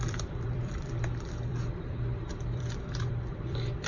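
Pomegranate rind cracking and tearing in small crackles as fingers pry the scored top cap off the fruit, with one sharper crack near the end. A steady low hum runs underneath.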